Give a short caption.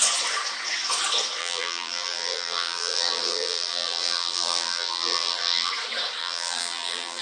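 Warner & Swasey turret lathe drilling into spinning round stock with a spade drill, roughing out a hole: flood coolant splashing steadily over the work, with scattered clicks of chips falling and a faint steady hum from the machine.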